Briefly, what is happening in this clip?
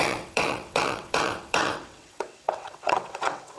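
Hammer driving a nail further into a plastered wall: a few light taps.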